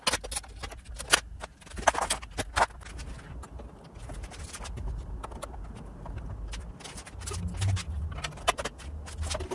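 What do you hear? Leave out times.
Irregular light clicks, taps and knocks of hand work on a McIntosh MC2205 power amplifier: fingers, tools and small parts against its metal chassis and panels as it is worked on and moved about.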